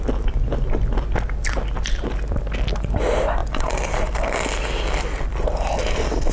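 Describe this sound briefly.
Close-miked biting and chewing of a crispy breadcrumb-coated fried bun with a soft red bean paste filling, a dense run of crunchy crackles and clicks.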